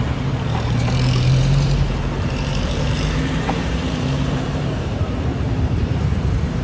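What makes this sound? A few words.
traffic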